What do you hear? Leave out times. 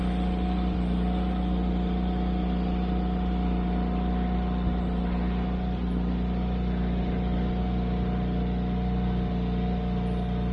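Wood-Mizer portable bandsaw mill's engine running steadily while the band blade saws lengthwise through a log.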